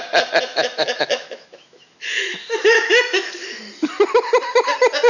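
Hearty laughter in quick repeated ha-ha pulses, breaking off briefly just before one and a half seconds in and then starting up again.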